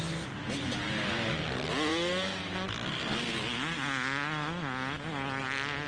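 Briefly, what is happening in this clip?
Husqvarna TC300 two-stroke motocross bike's 300cc engine being ridden hard, its pitch climbing repeatedly as the throttle opens and falling away when it closes.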